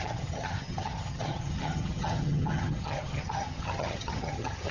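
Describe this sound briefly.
Hooves of a team of draft horses pulling a carriage, clip-clopping at a steady walking rhythm on a paved road, gradually fading as they move away.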